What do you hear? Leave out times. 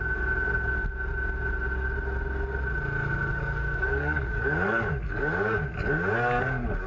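The big-bore 920cc two-stroke engine of a Sea-Doo XP personal watercraft, fitted with a Factory Pipe exhaust, running hard at speed with a steady high whine.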